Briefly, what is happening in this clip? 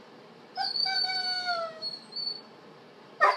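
A dog whining in thin, high squeals.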